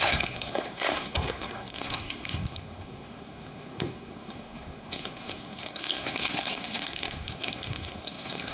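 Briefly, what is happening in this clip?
Foil wrappers of Diamond Kings baseball card packs being torn open and crinkled by hand.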